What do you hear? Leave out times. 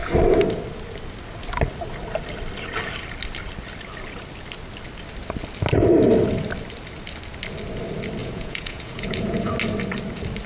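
Muffled underwater sound through a submerged camera housing.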